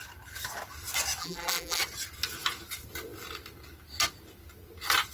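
Small hard-plastic toy shop being handled and its stiff sliding side panel worked, making faint rubbing and scattered small clicks. One sharper click comes about four seconds in.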